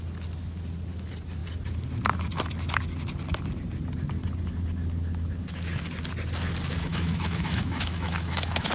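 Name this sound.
dog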